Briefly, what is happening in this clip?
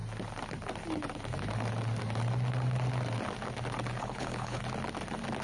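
Steady rain with many small drop ticks, under the low, steady hum of a pickup truck's engine moving slowly over rough ground.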